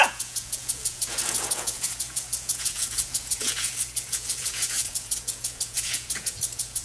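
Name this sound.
sprinkler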